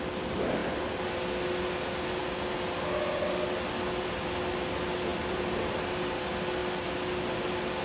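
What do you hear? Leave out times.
Electric commuter train with VVVF inverter traction pulling out of a station.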